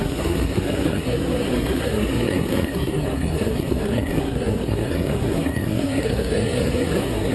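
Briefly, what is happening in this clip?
Motorcycle engine running steadily at road speed, under heavy wind rumble on the bike-mounted camera's microphone.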